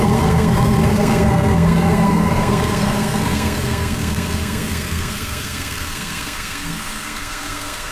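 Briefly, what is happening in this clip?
Water running from a tap into a bathroom sink, a steady rush over a low droning hum that slowly fades.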